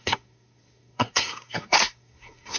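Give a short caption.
Paper and card being handled on a craft table: a run of short, irregular rustles, crinkles and taps as sheets and cut pieces are picked up and moved, over a faint steady low hum.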